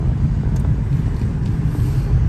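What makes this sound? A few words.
car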